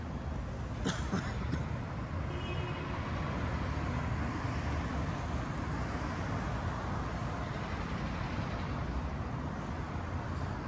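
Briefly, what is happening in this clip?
City street traffic.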